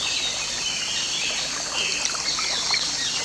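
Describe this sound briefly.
Swamp field ambience: a steady high insect buzz with scattered short bird chirps and faint water sounds, over a low steady hum.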